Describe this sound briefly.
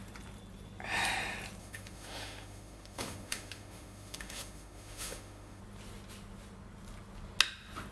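Metal spoon mixing powdered cassava and water into stiff eba dough in a plastic bowl: irregular scrapes and taps of the spoon against the bowl as the dough is mashed and worked.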